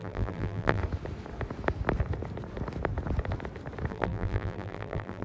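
Footsteps and handling noise on a handheld phone's microphone while walking: a dense, irregular patter of clicks and knocks over a low rumble.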